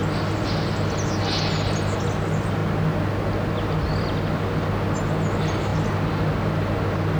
Soundscapes > Urban
041 BOTANICO POWER-PLANT BIRDS BUS
bus, birds